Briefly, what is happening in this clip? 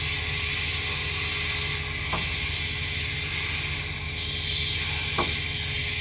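Steady machine hum with scattered clinks and metal clunks as steel jigs are handled and clamped on a CNC machining centre's table.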